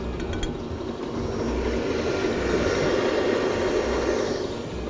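Electric stand mixer running steadily, whisking egg whites into a meringue foam; the whir grows louder toward the middle and eases back near the end.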